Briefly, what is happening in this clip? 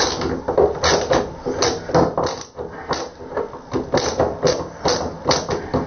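Screwdriver working a screw out of a chrome bath tap.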